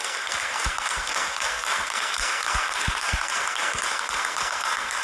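An audience applauding: many hands clapping together, building up at the start and then holding steady.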